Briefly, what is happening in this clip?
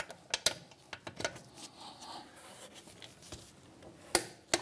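Torque wrench with a 17 mm socket tightening wheel lug nuts to 73 ft-lb: the wrench ratchets between pulls, with sharp metallic clicks coming irregularly throughout.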